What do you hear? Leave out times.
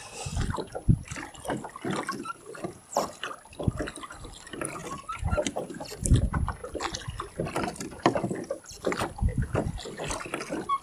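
Oars dipping and splashing as a small rowboat is rowed, with water sloshing against the hull.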